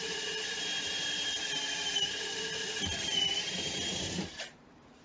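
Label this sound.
drill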